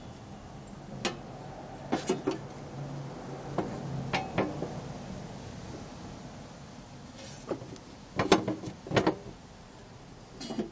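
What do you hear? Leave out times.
Scattered sharp plastic and metal clicks and clacks, some single and some in quick clusters, as the hinged covers of weatherproof electrical boxes are flipped open and snapped shut, over a steady low hum.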